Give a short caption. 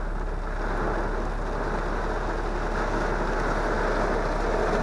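Heavy storm rain and wind beating on a pickup truck, heard from inside the cab.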